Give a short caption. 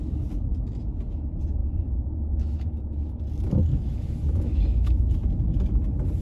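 Car cabin noise while driving slowly: a steady low engine and road rumble, with a few light knocks.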